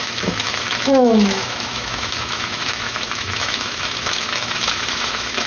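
Fried rice frying in a pan: a steady sizzling hiss with fine crackles. A short tone falling in pitch sounds about a second in.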